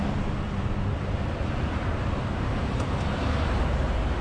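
Heavy truck's engine brake running steadily on a mountain descent: a dense drone over a low engine rumble. The rumble grows deeper and stronger about three and a half seconds in.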